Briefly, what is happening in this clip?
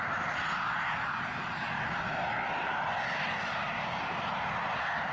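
English Electric Lightning's twin Rolls-Royce Avon turbojets running on the ground.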